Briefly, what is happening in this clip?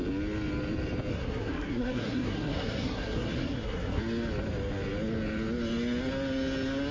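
2001 Kawasaki KX250's single-cylinder two-stroke engine ridden along a trail, its revs rising and falling again and again as the throttle is worked.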